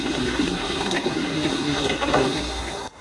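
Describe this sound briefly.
Drip coffee maker brewing.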